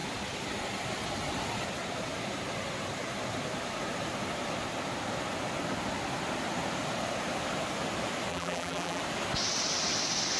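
Rushing water of a rocky jungle stream, a steady rush. About nine seconds in it jumps suddenly to a louder, hissier waterfall rush.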